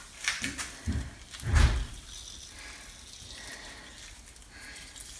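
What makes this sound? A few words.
kitchen handling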